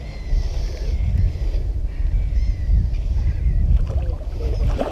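Wind buffeting the microphone as an uneven low rumble, with birds calling faintly in short chirps.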